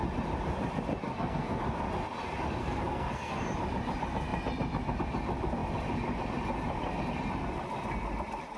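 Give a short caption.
Passenger train coaches running past close by at speed: a steady rumble with rapid clatter of the wheels over the rails.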